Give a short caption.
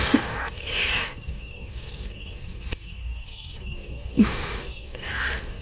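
Crickets chirring steadily, a pulsing night-time insect drone.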